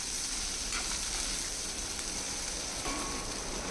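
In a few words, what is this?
frying vegetables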